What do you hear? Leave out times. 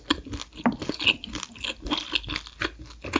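Close-miked eating.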